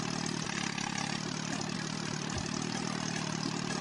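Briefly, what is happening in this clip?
Tractor engine running steadily at an even pace.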